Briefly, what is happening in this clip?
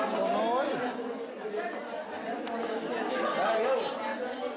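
Many people talking at once: a dense, steady murmur of overlapping conversation from a crowd of guests in a room.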